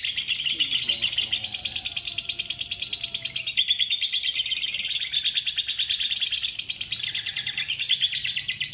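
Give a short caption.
Lovebird singing a long 'ngekek'.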